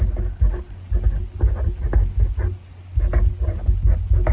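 Marker pen writing a word on a paper pad: a run of short, irregular scratchy strokes with soft knocks of the hand and pen on the pad.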